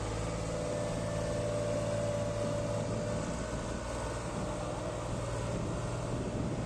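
New Holland 3600-2 tractor's three-cylinder diesel engine running steadily under load as it pulls a heavily loaded trolley.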